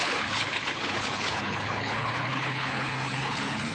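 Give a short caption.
Heavy truck engine running loud and steady.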